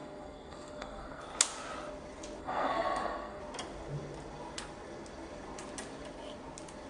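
Light scattered clicks and taps of multimeter test probes and wire ends being handled, with one sharp click about one and a half seconds in and a brief rushing noise about two and a half seconds in.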